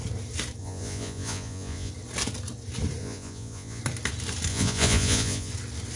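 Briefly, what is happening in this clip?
Soapy sponge being squeezed and squished by hand, with wet foamy crackling in irregular bursts.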